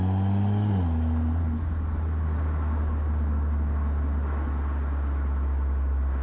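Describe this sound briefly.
Mazda3 Turbo's 2.5-litre turbocharged four-cylinder, fitted with a short ram intake, pulling under acceleration.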